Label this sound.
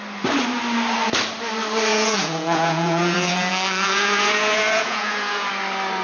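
race car engine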